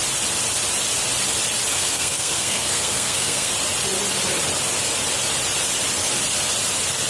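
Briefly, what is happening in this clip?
Heavy monsoon rain pouring down: a steady, even hiss that does not let up.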